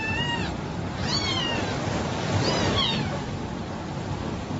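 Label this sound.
cat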